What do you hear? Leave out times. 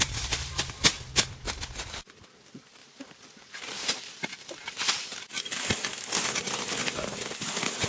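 A metal hoe blade chopping and scraping into dry soil, with crackling of dry grass and leaves, in irregular strokes.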